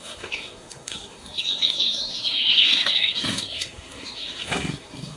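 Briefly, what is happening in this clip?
Small songbirds chirping and twittering in a near-continuous chorus of high trills, with occasional wing flutters and short clicks as birds move about a feeding spot.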